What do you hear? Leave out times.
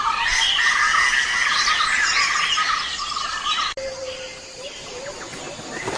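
Many small birds chirping and calling at once, a dense chorus of overlapping short chirps and whistled glides.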